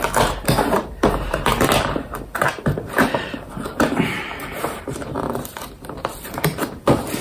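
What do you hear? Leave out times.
Paper and thin card being opened by hand.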